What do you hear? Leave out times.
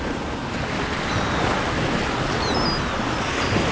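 Recorded ocean soundtrack.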